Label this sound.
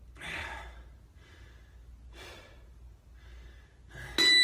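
breathing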